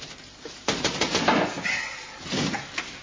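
Rapid knocking and rattling at a wooden paned window as it is banged on and pushed open, in quick bursts of sharp clicks and knocks.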